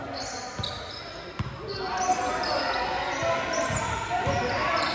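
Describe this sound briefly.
Basketball game in a gymnasium: the ball bouncing, sneakers squeaking on the court, and players' and spectators' voices, all echoing in the large hall.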